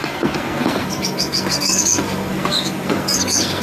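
Small birds chirping in quick runs of short high notes, in two bouts, over a steady low hum.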